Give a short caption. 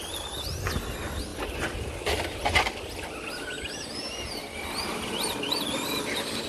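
Electric RC short course trucks' motors whining in high glides that rise and fall as they are throttled around the dirt track.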